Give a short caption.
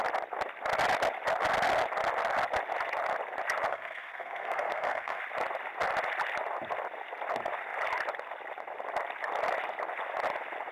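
Choppy sea water splashing and rushing against a sea kayak's hull and paddle, with many sharp splash knocks.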